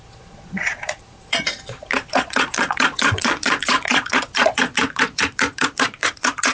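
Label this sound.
knocking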